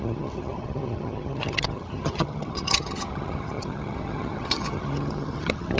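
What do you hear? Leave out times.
Scattered clicks and light knocks from test leads and tools being handled against a rooftop HVAC package unit while the condenser fan motor is tested, over a steady low hum.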